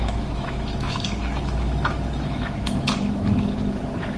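A person chewing pork ribs, with a scatter of small, irregular mouth clicks and smacks.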